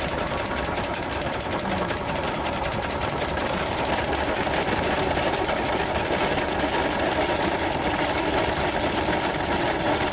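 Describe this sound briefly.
Homemade steam engine running steadily under load, driving a hand-model corn grinder: a rapid, even mechanical beat with the grinder's burrs working through corn.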